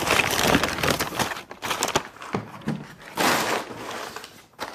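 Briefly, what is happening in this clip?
Packaging crinkling and tearing as new motor mounts are unwrapped by hand.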